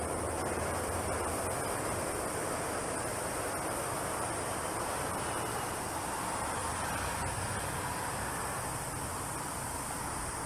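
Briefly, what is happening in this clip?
Engines of a three-engined McDonnell Douglas MD-11 freighter heard from a distance as it rolls along the runway after landing: a steady roar with a low hum beneath, and a steady high-pitched hiss above it.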